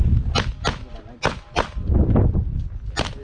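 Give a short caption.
Handgun shots from a competitor firing a stage: six sharp reports in three quick pairs.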